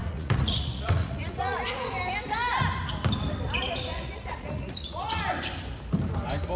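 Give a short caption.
Basketball game sounds in a gym: a ball bouncing on the hardwood court, with voices of players and spectators calling and talking throughout, echoing in the hall.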